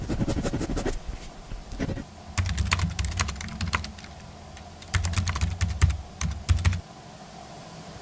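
Typing on a Toshiba laptop keyboard: two runs of quick key clicks, the first about two and a half seconds in and the second about five seconds in, after a short stretch of rustling and knocks at the start.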